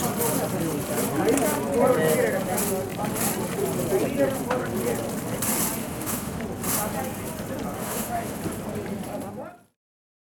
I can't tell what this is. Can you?
Soundscapes > Urban
Carrito percusion Feria de Salto Montevideo
A cart that moves fruits and vegetables at the Feria de Salto local market. A vibrant open-air market where you can find everything from fresh produce to antiques, reflecting the local culture and traditions. Recorded with a Tascam DR 03.
street, uruguay, people, montevideo, percussion, market, urban